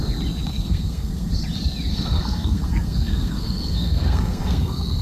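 Steady low outdoor rumble, with short high animal calls repeating now and then.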